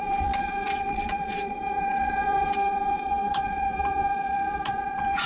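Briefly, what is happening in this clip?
Torque wrench ratcheting in irregular clicks as the extract fan's bottom duct clamp is tightened.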